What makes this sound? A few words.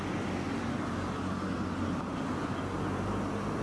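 vehicle engine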